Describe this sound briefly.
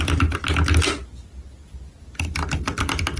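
Fast typing on a Keychron K6 fitted with C3 Equalz Tangerine v2 67 g linear switches, a dense run of keystroke clacks. The first run, on the top two rows, is switches lubed with Krytox 105 and filmed.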